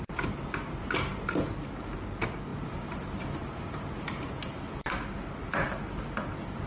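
Cross-head screwdriver unscrewing the back-cover screws of a self-balancing scooter's plastic shell: scattered faint clicks and ticks, with two louder clicks about four and a half and five and a half seconds in.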